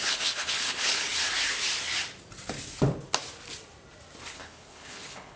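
Sandpaper rubbed by hand over hardened polyester filler on a fiberglass panel: quick back-and-forth rasping strokes for about two and a half seconds, then a couple of knocks as the work stops.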